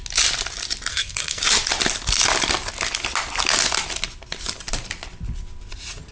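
Foil-lined trading card pack being torn open and crinkled: a dense crackling of the wrapper for about four seconds, loudest in the middle. After that comes fainter rustling as the cards are handled.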